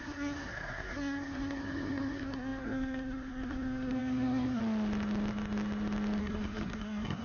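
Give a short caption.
Radio-controlled model airplane's motor and propeller heard from the plane's onboard camera as it flies, with air rushing past.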